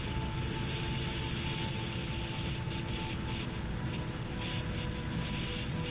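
Steady wind rush on the microphone with a Suzuki sport bike's engine running at a constant highway cruising speed, a few faint steady engine tones under the noise.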